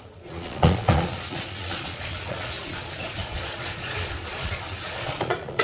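Water running steadily into a kitchen sink, with a couple of knocks about a second in, and stopping shortly before the end.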